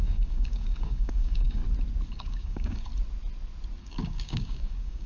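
A small hooked fish splashing at the surface as it is drawn alongside a kayak and lifted out on the line, with a few short splashes about three and a half seconds in, over a steady low rumble.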